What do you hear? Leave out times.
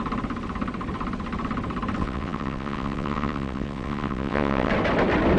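Steady mechanical running noise with a fast, even pulsing.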